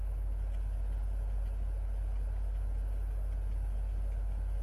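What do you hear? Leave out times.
A steady low hum, even in level throughout, with no distinct events.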